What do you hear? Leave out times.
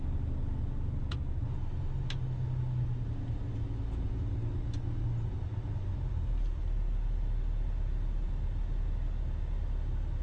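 Western Star truck's diesel engine droning steadily as it drives, heard inside the cab, with a few brief sharp clicks.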